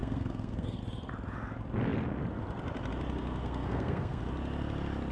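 Motorcycle engine idling with a steady low putter, with road traffic passing and a louder swell of passing-vehicle noise about two seconds in.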